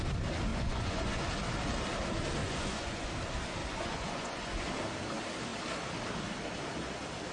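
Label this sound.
ocean waves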